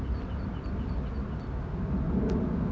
essen, schurenbachhalde, bramme, installation von richard serra - essen, schurenbachhalde
Eine weitere Aufnahme an der Richard Serra Installation, einige Jahre später. Der Klang eines Flugzeugs, das das Gelände überquert, das Rauschen der nahen Autobahn, einige Krähen.
A second recording at the installation of Richard Serra, some years later. The sound of a plane crossing the areal and the sound of the traffic from the nearby highway, some crows flying across the platform.
Projekt - Stadtklang//: Hörorte - topographic field recordings and social ambiences